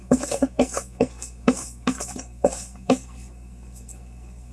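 Batter being knocked and scraped out of a plastic mixing bowl into a metal baking pan: sharp knocks about two a second, with scraping between them, stopping about two and a half seconds in.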